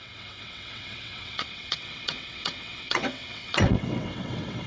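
A run of sharp clicks, about three a second, then a pair of clicks and a louder snap near the end, over a faint steady high hiss.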